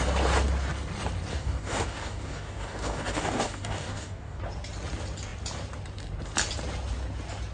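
Rustling and swishing of a nylon backpack being handled: a folded garment is pushed into a side pocket, then the pack is lifted and shouldered, with one sharp click about two-thirds of the way through, over a low steady hum.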